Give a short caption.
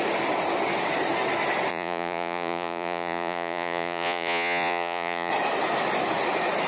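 The coaches of the Mahanagri Express rush past at speed close by with a steady loud rumble and clickety-clack of wheels on rail.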